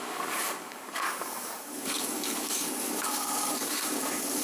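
Kitchen knife chopping carrot on a plastic chopping board: a string of light, separate knocks about every half second, the sharpest one about a second in.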